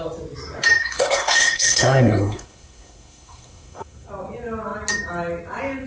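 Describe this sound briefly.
A paintbrush clinking against a glass water jar.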